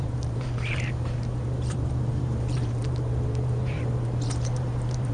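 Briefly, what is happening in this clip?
A steady low hum throughout, with a few short European starling calls and scattered light clicks over it.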